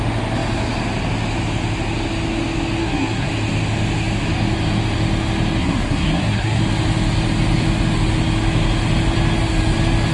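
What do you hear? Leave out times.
Diesel engine of a Caterpillar wheel loader running hard to drive a Larue D60 loader-mounted snow blower that is blowing snow into a dump truck, with the truck's diesel running alongside. A steady low drone, with a higher hum that fades in and out.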